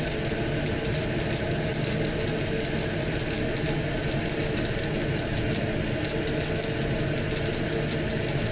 Kelmė, Lithuania, ventilation
local cultural center: ventilation hole
Kelmės rajono savivaldybė, Šiaulių apskritis, Lietuva